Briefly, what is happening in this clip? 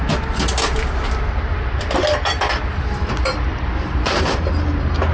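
A series of sharp knocks and thumps, about six, from the small inflated tyre on its steel rim being handled and set down on paving stones.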